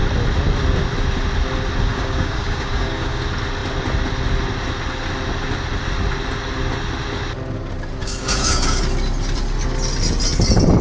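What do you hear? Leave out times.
Belarus MTZ-892 tractor's diesel engine running steadily as the tractor works a field.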